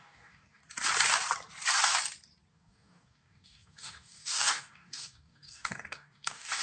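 Dry leaf litter crunching and rustling under moving monkeys, in three short pairs of crackly bursts, with a brief click just before the last pair.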